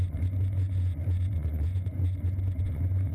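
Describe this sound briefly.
Steady, loud low rumble of a bicycle rolling along a wet street, picked up through a seat-post-mounted GoPro Hero 2: tyre and road vibration carried up the frame, with small scattered clicks from bumps.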